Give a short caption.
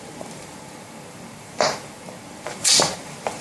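Cats' paws and claws scrabbling, tapping and thudding on a wooden floor as an adult cat and a kitten play-fight.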